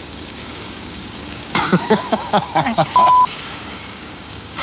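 Steady hiss of rain. About two seconds in comes a short burst of voice, cut off by a brief single-pitch censor bleep about three seconds in.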